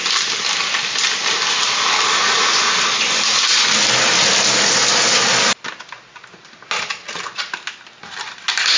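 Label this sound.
water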